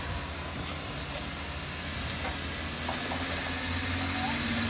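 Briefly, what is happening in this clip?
Lifted Jeep Wrangler Rubicon's engine running steadily at low revs as it crawls over rock and roots, with a few sharp knocks.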